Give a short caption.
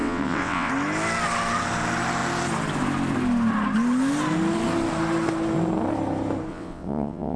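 A drift car's engine revving hard, its pitch climbing, holding and falling again and again as the car is driven sideways, with tyres squealing through the slides.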